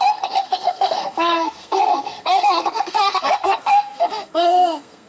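Baby laughing in a string of short, high-pitched bursts of giggles.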